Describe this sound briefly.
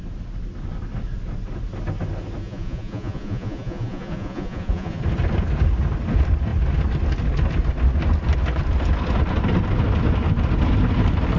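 Automatic tunnel car wash heard from inside the vehicle's cabin: cloth wash brushes slapping and rubbing across the windshield and side windows, with water spray drumming on the body over a deep rumble.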